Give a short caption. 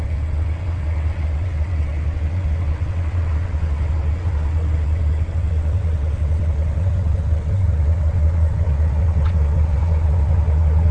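A 2018 Chevrolet Corvette Stingray's 6.2-litre LT1 V8 idling steadily through its performance exhaust, a low even hum that grows gradually louder.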